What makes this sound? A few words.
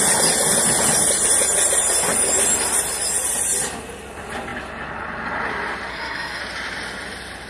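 excavator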